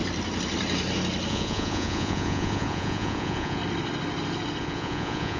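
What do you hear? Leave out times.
1960 Ford Thunderbird's 352 V8 with dual exhaust running as the car drives.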